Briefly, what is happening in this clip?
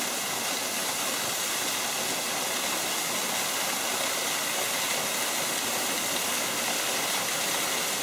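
Drymonas waterfall pouring into its rock pool: a steady rush of falling water.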